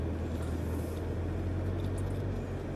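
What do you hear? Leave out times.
A Land Rover's engine droning at low speed as it crawls along a rutted mud track.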